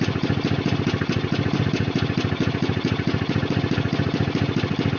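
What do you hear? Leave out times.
A Fuji Rabbit S301 scooter's 125 cc forced-air-cooled two-stroke engine idling with an even, steady beat.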